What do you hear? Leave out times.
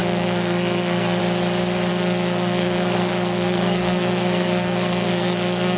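Small multirotor drone's electric motors and propellers humming at a steady, unchanging pitch, recorded by the camera on board, over a light hiss.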